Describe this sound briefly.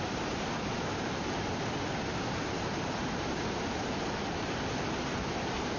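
Zambezi River water rushing over rocky rapids and pouring over the lip of Victoria Falls: a loud, steady rush of falling water that does not change.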